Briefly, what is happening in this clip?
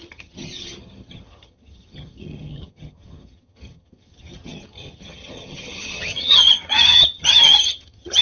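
Young pig grunting in short repeated bursts.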